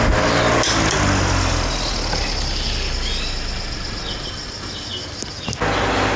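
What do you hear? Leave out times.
Restored electric wall fan running with a steady motor hum and air noise.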